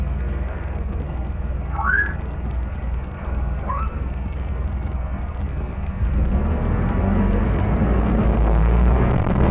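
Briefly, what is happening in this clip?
The Mercedes-Benz OM-904LA four-cylinder turbodiesel of a Mercedes OH-1115L-SB bus running steadily at low revs.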